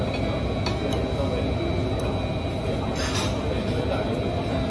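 Restaurant ambience: a steady low rumble of background voices and room noise, with a few light clinks of a knife and fork against a plate as pancakes are cut.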